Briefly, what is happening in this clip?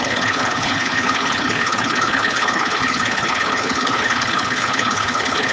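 Massey Ferguson 1035 DI tractor's three-cylinder diesel engine idling steadily, with a fast even diesel clatter.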